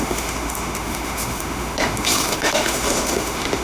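Plastic spatula scooping mayonnaise from a jar and knocking it off into a glass bowl of chopped meat and onions. After a quiet start, a sharp click about two seconds in and a few quick clicks and wet scrapes follow.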